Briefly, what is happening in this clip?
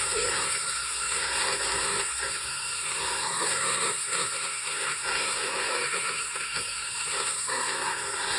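Battery-powered equine dental float built on a DeWalt drill body, running steadily as it grinds down a horse's teeth: a continuous whirring rasp with no breaks.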